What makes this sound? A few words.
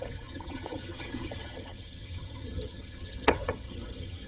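pouring water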